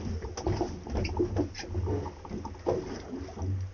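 Water lapping and slapping irregularly against the hull of a drifting fibreglass fishing boat, with wind gusting over the microphone in an uneven low rumble.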